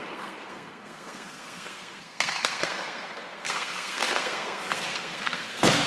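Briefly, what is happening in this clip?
Hockey pucks being shot and striking the goalie, net or boards, four sudden cracks that ring on through the indoor rink, with skate blades scraping the ice in between.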